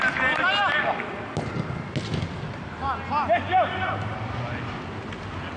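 Players shouting to each other across an outdoor football pitch, with a few sharp thuds of the football being kicked, the clearest about one and a half and two seconds in.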